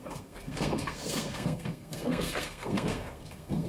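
Footsteps of several people walking across a stage floor, a run of separate thudding steps at about two a second.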